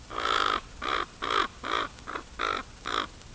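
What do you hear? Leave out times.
A corvid giving a series of caws.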